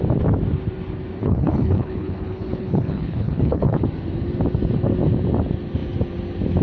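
Gusty wind buffeting the microphone in irregular rumbling blasts, over a faint steady engine drone from a small motorboat speeding past across the water.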